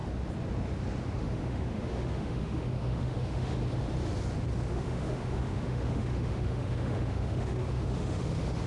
tourist boats generating waves, sound of trains and sirens
the city, the country & me: august 5, 2011
Berlin, Germany, 5 August 2011